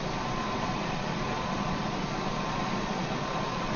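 Steady hissing background noise with a faint hum that cuts in suddenly at the start: the cassette recording resuming before the dance organ begins its next tune.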